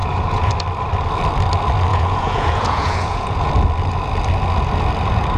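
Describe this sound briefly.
Motor vehicle running on the road.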